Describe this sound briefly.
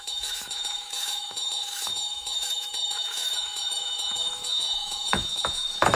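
Metallic percussion: sparse light taps and clicks.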